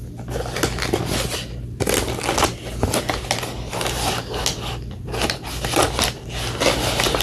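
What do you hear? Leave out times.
A mouthful of raw cornstarch being chewed close to the microphone.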